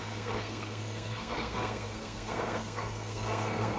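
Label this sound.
torch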